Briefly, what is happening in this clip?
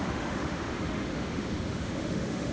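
Ocean surf: small waves breaking and washing up over a sandy beach, a steady rushing that swells and ebbs slowly as each set comes in.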